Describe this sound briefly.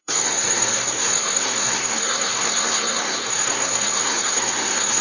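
Corded rotary hammer drilling a 16 mm hole up into a reinforced concrete ceiling slab, running steadily with a high whine.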